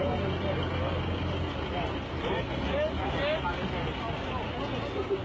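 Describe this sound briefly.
A forklift's engine running steadily under several men's voices.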